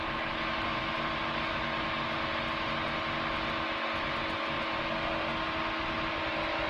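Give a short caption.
Aquila light aircraft's Rotax 912 four-cylinder engine and propeller droning steadily in cruise flight, heard through the cockpit intercom.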